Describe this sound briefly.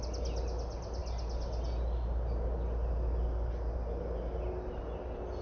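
Spring woodland ambience: songbirds chirping and warbling.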